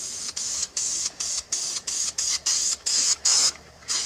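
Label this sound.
spray paint can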